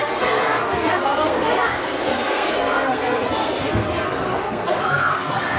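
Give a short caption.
Many children's voices chattering at once, a steady, overlapping hubbub of a busy room.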